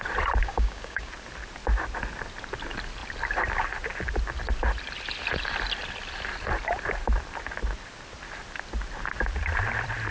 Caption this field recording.
Recording made with a contact microphone under the stones of the beach